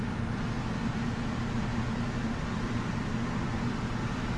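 Steady low hum with an even hiss: constant background room noise, with no separate events.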